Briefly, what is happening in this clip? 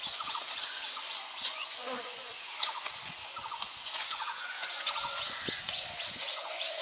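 Goats grazing in tall napier grass, with leaves rustling and snapping as they feed. Over it, birds call again and again in short, rapid chattering bursts.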